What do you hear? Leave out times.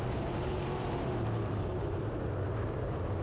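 Crate sprint car's V8 engine at racing speed, heard onboard from the cockpit.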